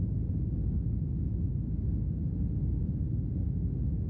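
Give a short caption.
Boeing jet airliner's engines at takeoff thrust, a loud steady roar heard from inside the cabin as it rolls down the runway, lifts off and climbs.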